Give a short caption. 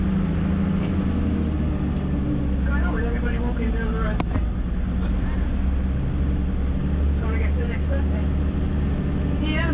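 Steady low engine and road rumble heard from inside a moving minibus.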